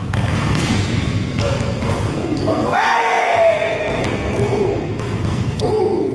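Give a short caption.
A basketball bouncing repeatedly on an indoor gym's hard court floor during play, with players' voices calling out over it.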